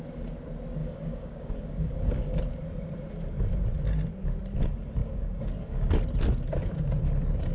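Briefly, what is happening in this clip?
Riding noise from a bicycle ride: heavy wind rumble and road noise, a steady hum that slowly shifts in pitch, and scattered clicks and knocks.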